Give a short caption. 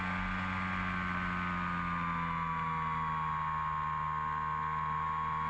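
Skywalker FPV model plane's electric motor and propeller whining steadily in flight, heard up close from the onboard camera.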